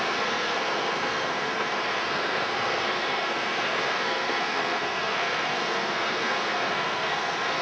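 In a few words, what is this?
river rapids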